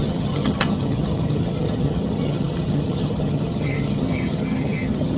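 A steady low mechanical hum, with a few sharp clicks and taps as food is eaten by hand from the plates. Several short high chirps come in the second half.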